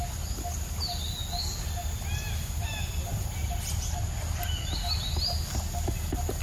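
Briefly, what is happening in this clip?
Forest ambience.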